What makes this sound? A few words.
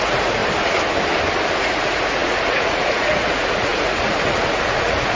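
gold pan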